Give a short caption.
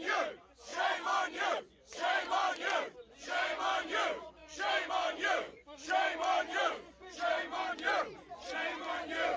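A crowd of protesters shouting a short chant over and over in unison.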